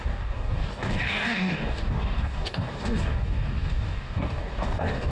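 Wind buffeting the microphone on a boat in rough seas: a steady low rumble with a few knocks, and a faint voice about one and a half seconds in.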